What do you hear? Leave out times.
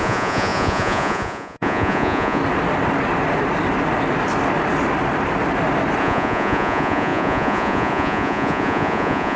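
Steady, loud rush of cabin noise inside an Airbus A320-232 airliner: airflow and engine noise heard from a passenger seat.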